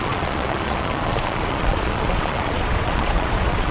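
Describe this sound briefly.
Shallow garden stream running over rocks and pebbles: a steady, even rush of water.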